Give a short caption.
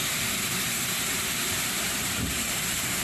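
Rotary floor machine with a solution tank running steadily, its spinning brush scrubbing shampoo into a wet area rug. A few short sharp knocks cut through.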